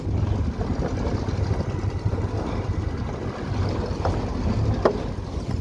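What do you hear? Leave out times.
Small open fishing boat under way: a steady low rumble of its outboard motor, mixed with wind on the microphone and water against the hull.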